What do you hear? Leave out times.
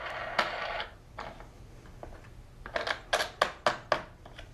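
Clicks and knocks of an Incra hold-down clamp's parts being handled and fitted into the metal track of a table saw sled.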